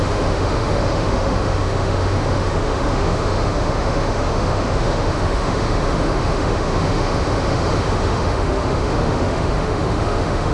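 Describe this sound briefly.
Cessna 208 Caravan's PT6A turboprop engine and propeller heard from inside the cockpit, running steadily with a low drone and wind noise on final approach to landing.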